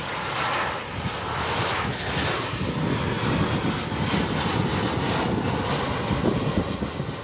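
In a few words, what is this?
jet airliner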